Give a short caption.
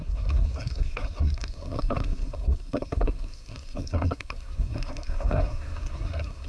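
Muffled water sound heard underwater while snorkelling: a low rumble of moving water with irregular thumps and knocks.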